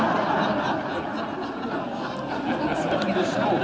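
A congregation laughing and murmuring at a joke, a diffuse spread-out sound of many people with no single clear voice, easing off in the middle and picking up again near the end.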